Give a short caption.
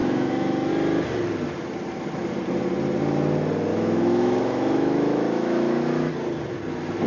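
Roush 427SR V8 in a Superformance MkIII Cobra replica, heard from the passenger seat of the open car.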